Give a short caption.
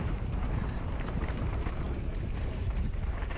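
Wind rushing over the microphone as a mountain bike descends a dirt trail, with tyre noise on the ground and a few small clicks and rattles from the bike.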